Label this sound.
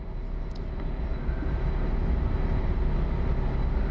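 rumble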